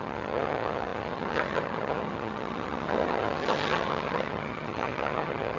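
Road traffic crossing the bridge overhead: a steady rumble with a few sharp clacks, over the sound of flowing creek water.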